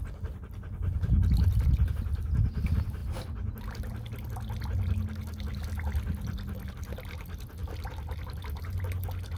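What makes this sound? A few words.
dog panting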